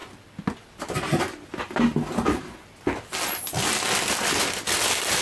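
Clear plastic wrapping around a garment crinkling as it is handled. Scattered rustles and taps come first, and the crinkling turns continuous about three seconds in.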